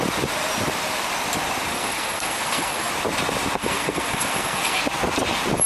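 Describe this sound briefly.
City street traffic: cars and taxis passing.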